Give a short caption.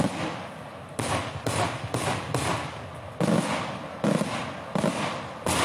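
Daytime aerial fireworks.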